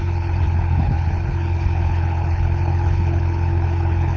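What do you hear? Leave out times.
Massey Ferguson 260 tractor's three-cylinder diesel engine running steadily under load while pulling an eleven-tine cultivator.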